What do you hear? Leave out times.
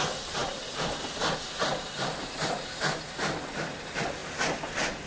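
Steam locomotive working a passenger train, its exhaust chuffing in even beats with steam hissing; the beats quicken as it accelerates.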